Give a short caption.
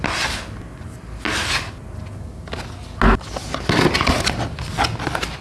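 Handling sounds of unboxing a small humidifier.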